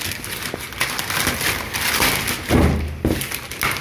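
Plastic mailer bag rustling and crinkling as it is handled and cut open with scissors, with a few sharp clicks and a dull thump about two-thirds of the way in.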